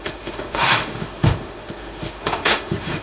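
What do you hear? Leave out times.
Hands pressing, patting and folding sourdough bread dough on a worktop: irregular thumps and rubbing, with a few sharper knocks.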